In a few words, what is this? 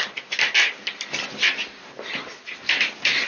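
clothing rustle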